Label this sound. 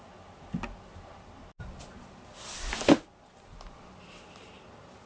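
stroking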